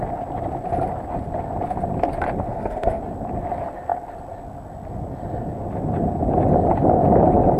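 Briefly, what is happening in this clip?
Mountain bike rolling fast down a dirt singletrack: wind buffeting the microphone over tyre rumble, with a few sharp clacks from the bike over bumps. The noise swells and dips as the speed changes.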